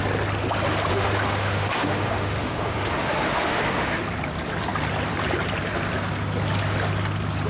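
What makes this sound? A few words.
sea water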